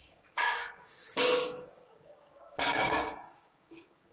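Crockery and a spoon clattering as bowls are handled and set down on the kitchen counter. There are three short clatters, the last and loudest about two and a half seconds in, with a brief rattle.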